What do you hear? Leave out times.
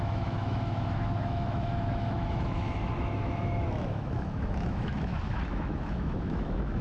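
Diesel tractor engine working hard under full throttle as it drags a weight-transfer pulling sled.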